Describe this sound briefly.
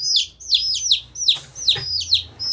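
Baby chicks and a duckling peeping without a break.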